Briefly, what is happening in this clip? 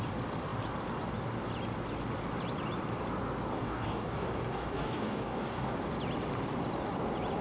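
Outdoor ambience.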